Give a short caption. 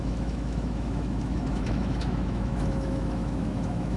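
John Deere 6600 combine's engine idling with a steady hum.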